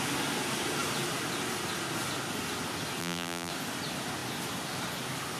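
Steady low background rumble, with a few faint soft clicks of a cat chewing its food.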